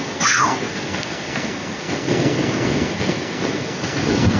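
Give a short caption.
Thunder rumbling low and building over steady storm noise of wind and rain, following a lightning flash.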